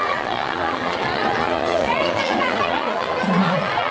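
A crowd of people talking and calling out at once: an overlapping babble of many voices, with no one speaker standing out.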